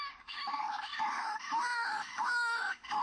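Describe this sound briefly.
White-breasted waterhen calling: a loud, dense run of harsh, repeated notes that rise and fall in pitch, with no pause.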